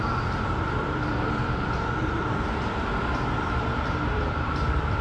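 Steady rush of air with a low rumble and a thin, constant high whine, typical of a spray booth's ventilation fan running.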